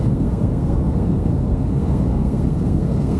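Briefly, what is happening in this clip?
Wind buffeting the microphone of a camera mounted outside a moving car, a steady low rumble mixed with the car's road noise.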